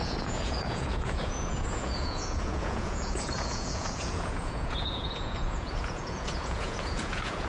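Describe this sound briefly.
Outdoor ambience.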